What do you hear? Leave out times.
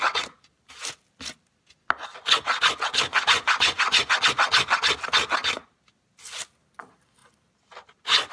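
Small boxwood luthier's plane cutting shavings from a wooden board in rapid back-and-forth strokes.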